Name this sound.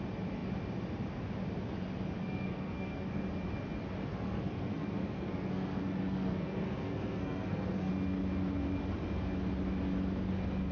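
ventilation fan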